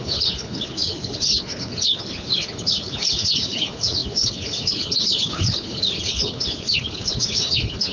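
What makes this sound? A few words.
birds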